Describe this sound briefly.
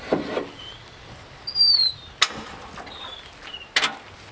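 Knocks and clunks of gear being handled on the back of a pickup truck.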